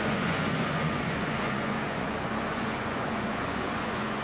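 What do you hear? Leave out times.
New Holland backhoe loader's diesel engine running steadily while working.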